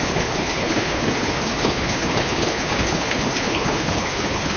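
Steady rain shower falling, an even hiss with no break.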